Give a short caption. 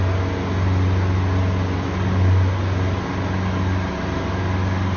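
JLG articulating boom lift running as its boom lifts the work platform: a steady low drone from its motor and hydraulic pump.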